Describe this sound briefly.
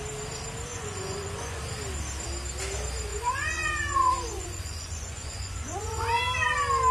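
Two cats yowling at each other in a territorial standoff.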